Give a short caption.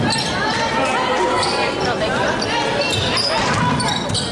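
Live basketball game sound in a gym: a basketball dribbling on the hardwood floor, sneakers squeaking, and indistinct voices of players and spectators echoing around the hall.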